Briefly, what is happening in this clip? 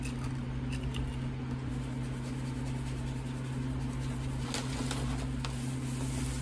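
Soft squelching and ticks from a squeeze bottle of sauce being drizzled over an okonomiyaki, over a steady low hum.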